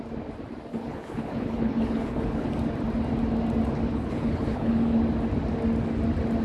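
Steady low machine hum over a low rumble of city noise, with a fainter higher tone above the hum.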